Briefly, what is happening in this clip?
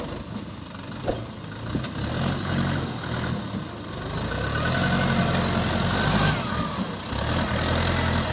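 Diesel engines of a Mahindra 575 DI tractor and a JCB 3DX backhoe loader running while the backhoe loads soil, the engine note rising and falling as the backhoe works.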